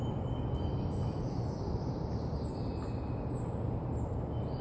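Steady low outdoor background noise with a few faint, short bird chirps high above it.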